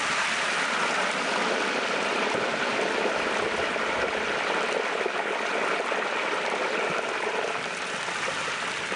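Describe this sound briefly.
Whole long eggplants deep-frying in a wok of hot oil.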